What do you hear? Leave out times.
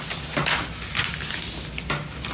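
Paperback book being handled and a page turned: a scatter of short, light paper rustles and taps.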